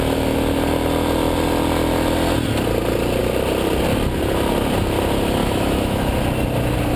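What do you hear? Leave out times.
Suzuki DR650's single-cylinder engine pulling the motorcycle along a gravel trail. The engine rises and falls in pitch.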